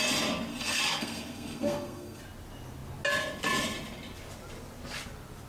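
Cast iron skillets clanking against the steel wire grate of a charcoal kettle grill as they are turned upside down and set on it for seasoning: a run of metallic knocks with short ringing, the loudest at the start and two sharp ones close together a little past halfway.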